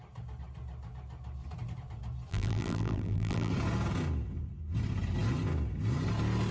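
The 440 big-block V8 of a 1977 Dodge D300 pickup, still cold just after a cold start, heard from inside the cab. It runs unevenly at first, then about two and a half seconds in it gets louder and the revs rise and fall back twice.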